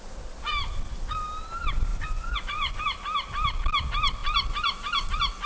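A gull calling: a short call, then one drawn-out call, then a fast run of short yelping calls, about three a second, that stops just after the end. A low rumbling noise runs underneath.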